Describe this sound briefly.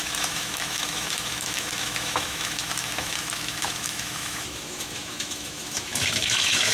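Food sizzling quietly in a pan.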